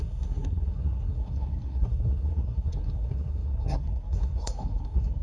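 A car driving slowly, heard from inside the cabin with the windows partly down: a steady low rumble of engine and tyres.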